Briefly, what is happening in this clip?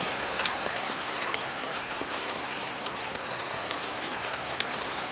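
Steady rain falling, a dense hiss with many small sharp ticks of single drops.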